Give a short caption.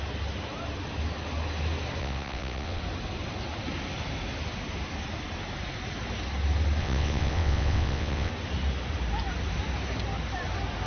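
Road traffic alongside a city sidewalk.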